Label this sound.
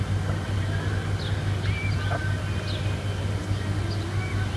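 peafowl chick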